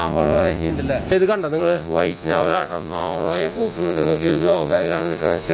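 Speech: a man and a woman talking in Malayalam.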